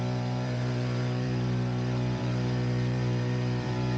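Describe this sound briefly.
Archaeopteryx hang glider's electric pusher propeller motor running at a steady speed during the take-off climb: a steady hum with one strong low tone and many overtones, over airflow noise, heard from the cockpit.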